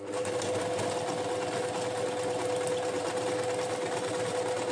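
Domestic electric sewing machine starting up and running steadily at speed, with a steady whine, stitching through knit fabric laid on a strip of newspaper.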